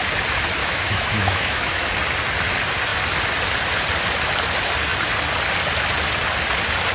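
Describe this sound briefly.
Small waterfall and creek running over rock ledges.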